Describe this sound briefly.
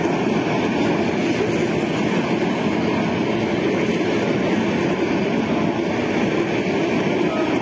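Bangladesh Railway Subarna Express passenger coaches running through the station at speed without stopping: a loud, steady rumble and rattle of wheels on the rails.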